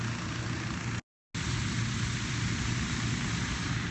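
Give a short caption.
Engine-driven hot-air balloon inflator fan running steadily with a low hum, blowing cold air into the envelope lying on the grass.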